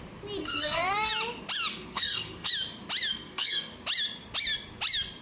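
Rose-ringed parakeet calling: a longer, wavering call about half a second in, then a rapid run of short, sharp screeching calls, about two to three a second, each sweeping steeply down in pitch.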